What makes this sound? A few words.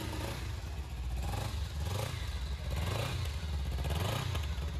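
motorcycle engine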